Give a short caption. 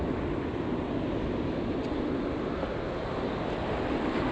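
Wind buffeting the microphone over waves washing and surging, as a steady rush that swells several times.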